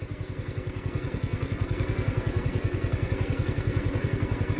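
Yamaha motorcycle engine idling with an even, rapid putter of about ten beats a second, getting a little louder over the first couple of seconds.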